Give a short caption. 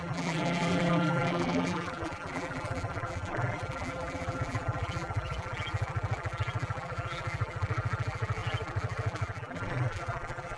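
Motorcycle engine running steadily with an even low putter.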